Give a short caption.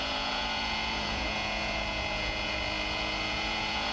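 Suzuki V-Strom 650's V-twin engine pulling through a run of bends, its pitch rising and falling repeatedly as the throttle is rolled off and back on, over a steady rush of wind and road noise.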